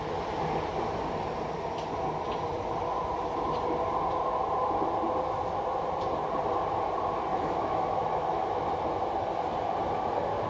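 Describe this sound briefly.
Jakarta MRT train running, heard from inside the passenger car: a steady rumble of wheels on the track with an even mechanical hum.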